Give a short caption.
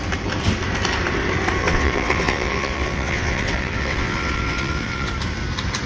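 HO scale Bachmann model train running on its track.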